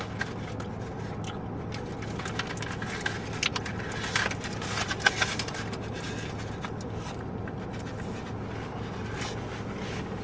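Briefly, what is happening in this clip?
Aluminium foil wrapper crinkling and a burrito being bitten and chewed.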